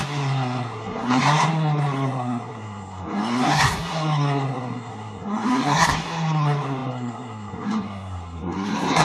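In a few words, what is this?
car engine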